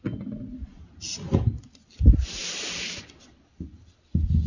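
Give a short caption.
A sheet of writing paper being slid and smoothed by hand across a desk. There are two longer papery swishes, and several dull thumps and knocks of the hand and the sheet against the desk.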